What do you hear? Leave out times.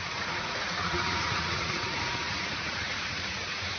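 HO scale model passenger train running on the layout's track, a steady noise of wheels and motor.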